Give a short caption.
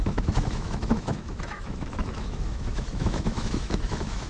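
Riding noise from a Propain Ekano 2 CF e-mountain bike on a trail: the tyres roll over the ground and wind buffets the microphone.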